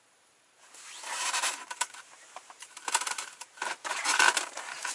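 Rustling and scattered small clicks and taps of clothing and fishing gear being handled, starting about a second in and coming in uneven bursts.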